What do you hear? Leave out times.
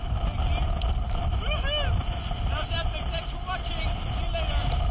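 Wind buffeting the microphone over the steady drone of a motorboat's engine, with people laughing and talking.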